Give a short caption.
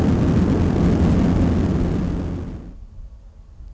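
Steady, loud drone of a de Havilland Canada DHC-6 Twin Otter's two Pratt & Whitney Canada PT6A turboprop engines and propellers, heard from on board in flight, with a faint high whine over the low drone.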